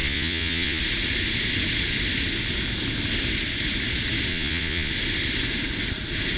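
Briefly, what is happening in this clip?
Wind rushing over the microphone together with the engine and road noise of a SYM GTS 250 scooter riding at road speed.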